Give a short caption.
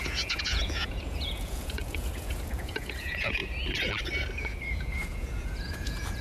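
Capercaillie cocks fighting on a lek.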